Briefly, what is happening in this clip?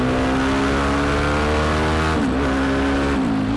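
Yamaha WR155R's single-cylinder engine pulling through the gears while riding in traffic: the pitch climbs steadily and falls away sharply at each gear change, several times. Wind on the microphone runs underneath.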